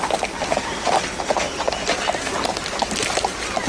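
Horse's hooves clopping on a dirt street in irregular steps, about four knocks a second.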